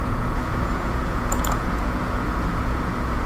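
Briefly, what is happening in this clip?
Computer mouse clicking a few times, some clicks in quick pairs, over a steady low room hum.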